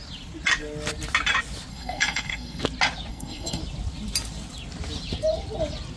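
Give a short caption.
Stainless-steel cooking pots and lids clanking.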